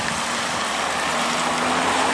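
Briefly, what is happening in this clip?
Road vehicles approaching on a wet highway: tyre hiss on the wet road grows steadily louder, under a low steady engine hum.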